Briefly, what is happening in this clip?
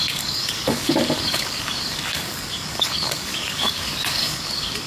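Insects chirping steadily in a high, pulsing trill, with scattered clicks and rustles and a few dull thuds.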